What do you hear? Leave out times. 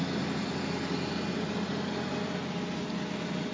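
Atlas Copco portable air compressor running steadily under load as it feeds compressed air down the hose into the well.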